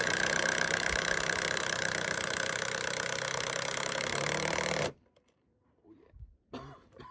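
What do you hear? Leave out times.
Cordless power driver running a long 6- to 8-inch screw into a wooden jack-fence pole.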